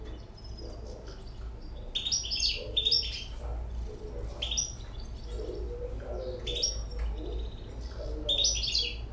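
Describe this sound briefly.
Young caged hybrid finch singing: about ten phrases of fast, high twittering and trills, separated by short pauses.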